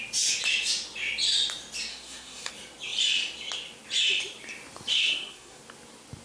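Young budgerigar chick giving a run of short, raspy squawks and chirps, about eight calls that stop about four and a half seconds in.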